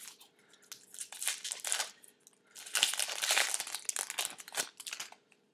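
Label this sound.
trading cards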